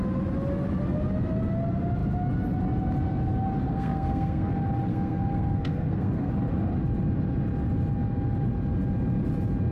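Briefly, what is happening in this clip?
Boeing 787-9 jet engines at takeoff thrust during the takeoff roll, heard from inside the cabin.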